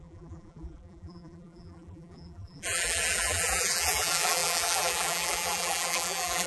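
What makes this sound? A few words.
chainsaw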